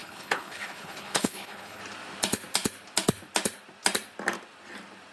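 Pneumatic nail gun firing brads into a wooden frame: a series of about nine sharp clacks at uneven intervals.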